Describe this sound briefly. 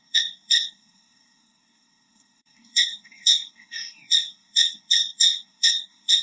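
Prairie dog barking.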